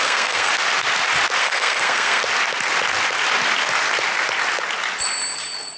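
Large theatre audience applauding, a dense patter of many hands clapping that fades away over the last second or two.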